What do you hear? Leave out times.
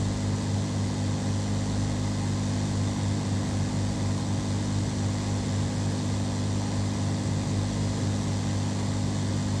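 Steady, unbroken hum of a small electric fan or blower motor running, with an even hiss over it.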